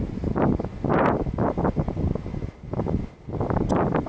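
Wind buffeting a body-worn camera's microphone: a low, rough noise that surges and drops in irregular gusts, strongest about a second in.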